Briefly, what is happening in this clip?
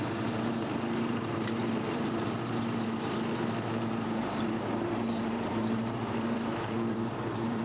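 Lawn tractor's 12 hp Briggs & Stratton engine running steadily as the tractor drives across the grass, a constant, even hum with no changes in speed.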